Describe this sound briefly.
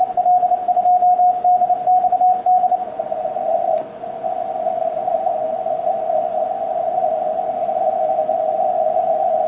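Morse code (CW) received through an Icom HF transceiver's narrow 150 Hz CW filter: a steady, hissy tone at one pitch.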